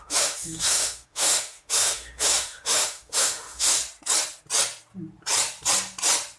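A kitchen knife scraping the skin off a ridged luffa in quick repeated strokes, about two a second, with a short pause near the end.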